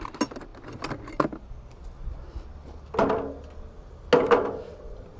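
Loose steel motorcycle hardware clinking and rattling as it is handled: quick light clicks at first, then two louder metallic clanks about two and a half and four seconds in.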